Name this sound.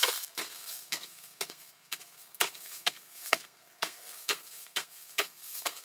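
digging tool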